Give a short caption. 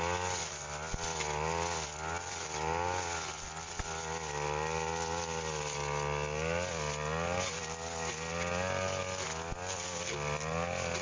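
Backpack brush cutter's engine running under load as the blade cuts through ferns and undergrowth, its speed rising and falling again and again as the throttle is worked.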